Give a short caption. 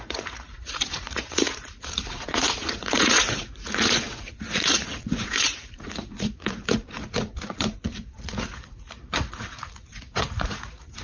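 White slime studded with small clay pieces and sprinkles being stretched, folded and pressed by hand, giving a run of sharp crackles and pops.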